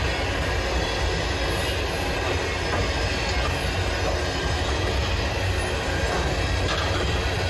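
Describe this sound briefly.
Long manifest freight train rolling past.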